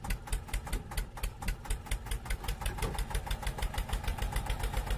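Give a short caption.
Small engine of a child-sized mini tractor built to look like an Eicher, running with a steady, regular beat as it drives.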